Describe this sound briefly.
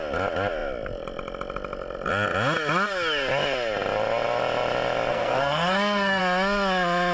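Husqvarna two-stroke chainsaw cutting into a thick tree trunk.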